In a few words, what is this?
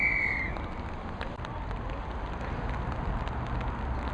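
whistle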